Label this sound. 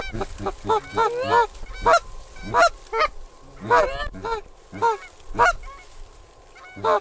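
goose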